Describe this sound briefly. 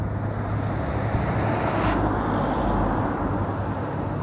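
Road traffic: vehicles passing one after another, each swelling and fading over a steady background hum.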